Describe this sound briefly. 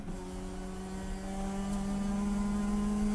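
Race car's rotary engine heard from inside the cabin under hard acceleration. Its pitch climbs steadily through the gears.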